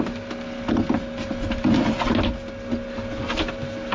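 Shower tray being handled and set into place, knocking and clunking several times in the first two and a half seconds, with a few lighter clicks later, over a steady low hum.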